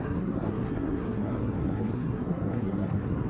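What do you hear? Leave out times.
Steady driving noise of a car moving along a road.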